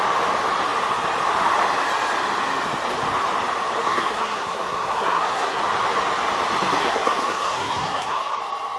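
Indian Railways express train's passenger coaches passing close by at high speed, a steady loud rush of wheels running on the rails with occasional knocks. It fades away near the end as the train recedes.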